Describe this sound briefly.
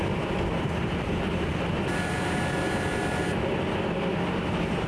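Car cabin noise while driving slowly on a snowy road.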